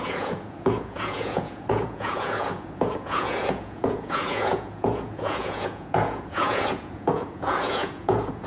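Flat-bottomed spokeshave taking shavings off the curved edge of an ash board in repeated strokes, about one a second. Each stroke starts with a sharp click and runs on as a short rasping hiss.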